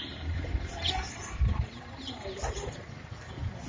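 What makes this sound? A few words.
bird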